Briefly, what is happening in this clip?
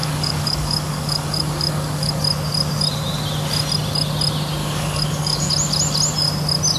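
Natural field ambience.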